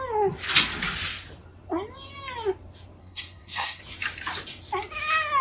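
Calico kitten in a threatening mood, yowling three times, each call swooping up and down in pitch, with sharp hisses between the calls.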